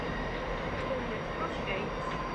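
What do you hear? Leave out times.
A Northern Class 158 diesel multiple unit running in over the station approach tracks.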